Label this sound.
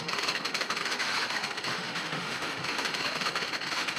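roller coaster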